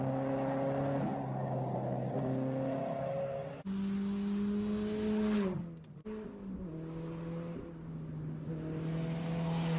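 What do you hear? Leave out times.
Rally cars driven hard on gravel, engines falling in pitch on the brakes and jumping back up through gear changes as they power through corners, with tyres spraying gravel. Several passes follow one another, and the sound changes abruptly at each switch.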